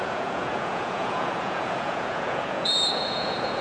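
Steady background noise of the ground, with one short, sharp referee's whistle blast about three seconds in, signalling that the free-kick can be taken.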